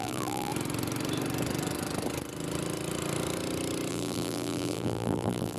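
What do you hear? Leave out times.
Small motorcycle engine running steadily while riding.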